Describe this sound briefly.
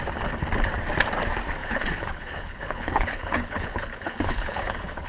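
Mountain bike riding along a forest dirt singletrack: a steady rush of tyres on dirt with many small knocks and rattles as the bike goes over roots and bumps.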